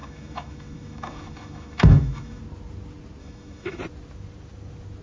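Novation XioSynth 49 keyboard being handled and switched on: one loud thunk a little over one and a half seconds in, with a few lighter clicks and knocks around it, over a faint steady hum.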